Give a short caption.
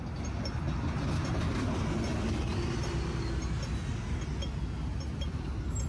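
Road traffic on a city street.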